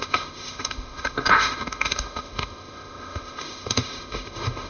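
Trading cards being handled and set down on a table: soft sliding and light taps, with one sharper click about one and a half seconds in.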